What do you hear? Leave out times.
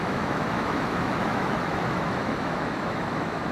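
Onboard sound of a small electric RC plane in flight: a steady rush of wind and propeller noise.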